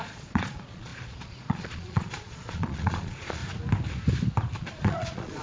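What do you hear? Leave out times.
A basketball bouncing on a concrete court amid players' rubber sandals slapping and scuffing.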